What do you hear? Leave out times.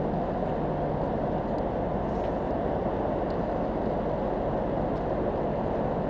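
Steady, unchanging drone of ship engines and machinery, with a faint low hum underneath and a few faint clicks.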